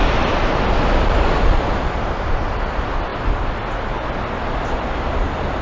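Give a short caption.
A steady, rushing mix of breaking surf and wind buffeting the microphone.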